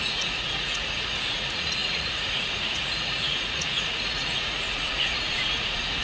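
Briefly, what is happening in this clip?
Steady outdoor ambience: an even high hiss with faint, scattered short chirps.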